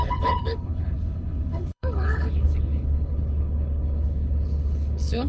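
Steady low road and engine rumble inside a moving car's cabin, with children's high-pitched voices over it; the sound cuts out for an instant about one and a half seconds in.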